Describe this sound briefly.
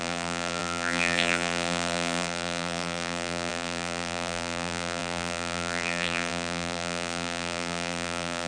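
Small cascade in a rocky mountain stream splashing steadily.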